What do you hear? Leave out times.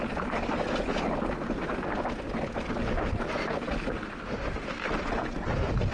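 Focus SAM2 enduro mountain bike descending a singletrack trail: tyres rolling over dirt and stones, with the bike rattling and knocking over bumps. Wind rumbles on the microphone throughout.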